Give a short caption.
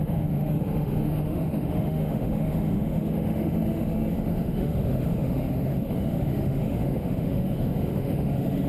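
Twin-turbocharged Nissan 350Z's 3.5-litre V6 under full throttle at high speed, heard inside the cabin.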